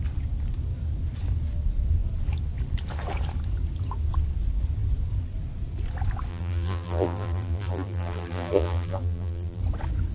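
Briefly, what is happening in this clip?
Water sloshing and splashing in short irregular bursts over a steady low rumble.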